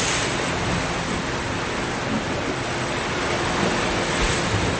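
Small sea waves breaking on a sandy beach: a steady hiss of surf that swells as a wave breaks at the start and again about four and a half seconds in.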